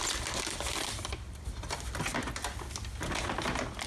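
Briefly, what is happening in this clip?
A clear plastic bag crinkling and rustling as it is handled, with small clicks and knocks of parts being moved in a hard plastic carrying case.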